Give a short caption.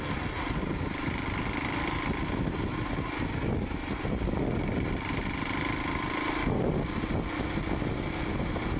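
Motorcycle engine running steadily under way, its pitch holding level.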